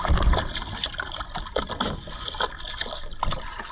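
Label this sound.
water splashing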